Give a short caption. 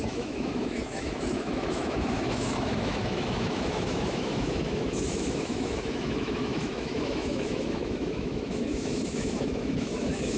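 Passenger train running, heard from an open coach door: a steady rumble of wheels on rail, with frequent short, sharp high-pitched clicks and squeals from the wheels.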